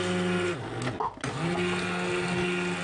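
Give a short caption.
Mistral Slender Blender stick blender mixing cold-process soap batter.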